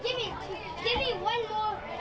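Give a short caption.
A group of children talking and calling out over one another in high, overlapping voices.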